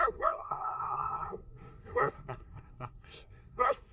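A dog barking: two quick barks, then a held whining cry of about a second, then single barks about two seconds in and near the end. The dog is barking at a man on snowshoes, which is freaking it out.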